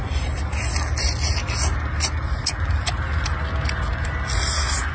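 Cooked shell-on shrimp being peeled and chewed: a run of short, crisp clicks and crackles of shell, over a steady low rumble.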